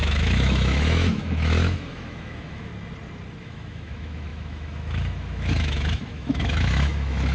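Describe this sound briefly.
Swaraj 855 FE tractor's diesel engine being revved hard as the tractor is driven, the throttle opened and eased off several times so the engine note rises and falls in loud surges.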